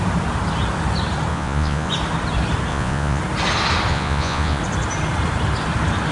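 Outdoor ambience: a steady low rumble with a few faint, short chirps, and a brief rustling swish about three and a half seconds in.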